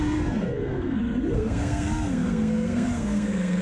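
FPV quadcopter's brushless motors whining, the pitch swinging up and down with the throttle, dipping about a second in, then holding lower and steadier before climbing again near the end.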